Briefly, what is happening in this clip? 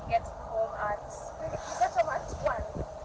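A woman's voice, talking or singing in short phrases, over the steady low rumble of a moving car heard from inside the cabin.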